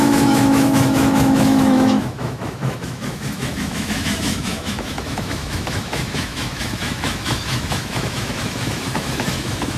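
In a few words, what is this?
steam train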